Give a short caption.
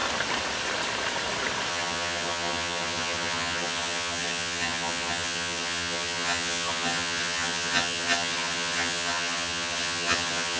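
Raw potato sticks deep-frying in plenty of oil at medium heat, their first fry: a steady sizzle of bubbling oil.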